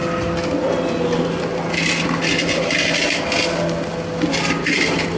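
Hinged wire grill basket holding fish, clattering as it is turned over on a charcoal stove: a run of sharp metallic clicks and rattles between about two and five seconds in, over a steady low hum.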